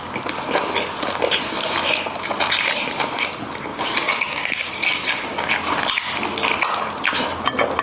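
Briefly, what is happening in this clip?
Wet chewing and lip smacking as a person bites into and chews stewed spicy pork knuckle held in the hands: a dense run of smacks with no pause.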